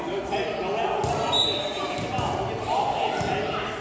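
Chatter of voices echoing in a gymnasium, with a basketball bouncing on the hardwood court in the second half. A short high-pitched tone sounds about one and a half seconds in.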